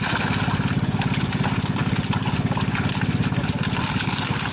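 A small engine running steadily at idle, a fast, even chugging, with light splashing of water over it.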